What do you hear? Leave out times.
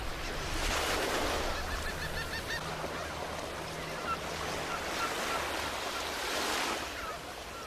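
Gulls calling over surf.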